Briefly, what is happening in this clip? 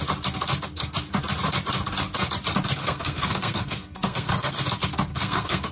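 1975 Olivetti Lettera 25 portable manual typewriter, its bottom padded, being typed on.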